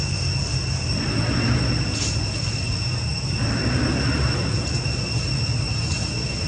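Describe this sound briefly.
Insects droning steadily in the forest, a constant high whine on two pitches over a low rumble, with a few short swells of hiss.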